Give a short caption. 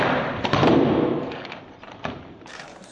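Skateboard popped and landed on a hard tile floor: sharp clacks of the tail and deck.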